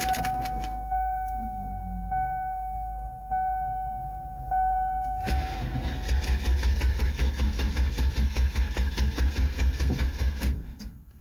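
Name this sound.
car starter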